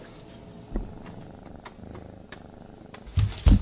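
A kitten purring steadily, with a single knock about a second in and a few loud, deep thumps near the end.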